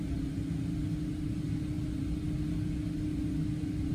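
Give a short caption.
Cabin noise inside a Boeing 777-200 taxiing: a steady low rumble with a constant droning hum from the engines running at taxi power.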